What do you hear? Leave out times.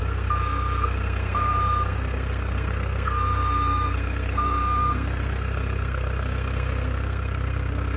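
Caterpillar skid steer loader's diesel engine running steadily as it inches back and forth.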